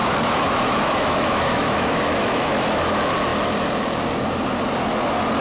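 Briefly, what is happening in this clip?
A pack of quarter midget race cars running laps together. Their small engines make a steady, loud buzz, with the pitch wavering up and down as the cars go around.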